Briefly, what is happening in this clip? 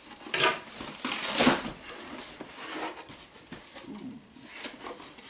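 Cardboard shipping box being opened: a knife slitting the packing tape, the cardboard flaps pulled open, and crumpled packing paper rustling inside.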